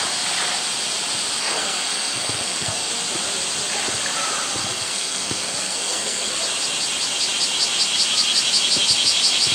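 Cicadas singing: a steady high buzz, joined about six and a half seconds in by a louder chorus pulsing about five times a second that keeps building.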